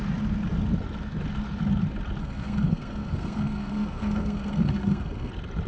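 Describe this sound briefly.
Steady low rumble of wind on the microphone and road noise during a bicycle ride.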